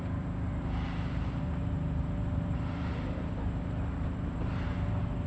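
A steady low engine drone with a pitched hum, with faint swells of hiss about every two seconds.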